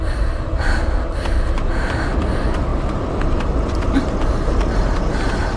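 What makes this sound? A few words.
breathing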